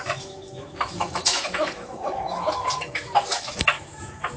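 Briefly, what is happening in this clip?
Chickens clucking in short calls amid handling clicks and rustles.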